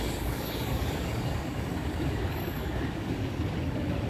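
Busy city street traffic, led by the engine of a red double-decker bus passing close by. The noise is steady and sits mostly low down.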